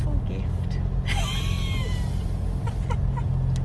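Steady low rumble of a Renault car driving, heard from inside the cabin, with a brief voice sound that rises and falls in pitch about one and a half seconds in.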